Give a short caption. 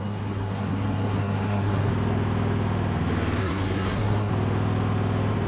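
Mini excavator engine running steadily while its auxiliary hydraulic circuit is pressure-tested for the main relief valve setting.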